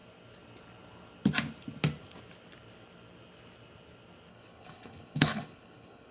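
Metal ladle knocking and scraping against a nonstick wok while scooping out chicken stew: a quick cluster of clacks about a second in, and another about five seconds in.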